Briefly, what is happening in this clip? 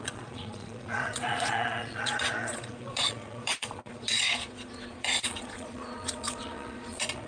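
A metal spoon clinking and scraping on a ceramic plate, a string of sharp irregular clicks, over a steady low hum.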